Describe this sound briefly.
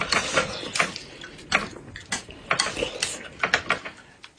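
Tableware clinking: a metal spoon stirring and tapping in a glass mug, with chopsticks knocking on dishes, heard as a string of sharp, irregular clicks.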